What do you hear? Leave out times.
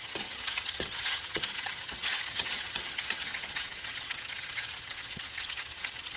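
Fusilli pasta frying in a hot pan, sizzling steadily while a spatula stirs and tosses it, with many small clicks and scrapes of the spatula against the pan.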